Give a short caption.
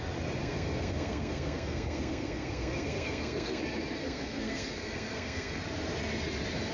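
Norfolk Southern freight train passing close by.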